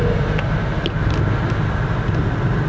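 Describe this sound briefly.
Telephone ringback tone from a smartphone on speakerphone.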